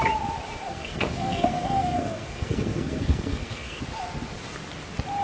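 An unidentified animal's clear whistled calls, repeated several times, each about half a second to a second long. Most hold one pitch and bend downward at the end, one wavers up and down, and fainter higher squeaks come between them, over low rustling.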